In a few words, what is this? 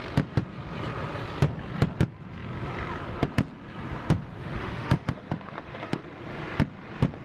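fireworks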